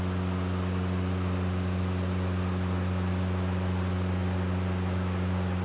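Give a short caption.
Steady electrical hum with a loud, even hiss over it, unchanging throughout.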